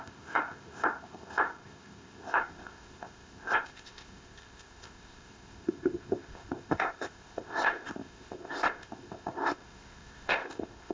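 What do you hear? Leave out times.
Kitchen knife cutting peeled raw pumpkin into cubes on a wooden cutting board, each cut ending in a crisp knock of the blade on the board.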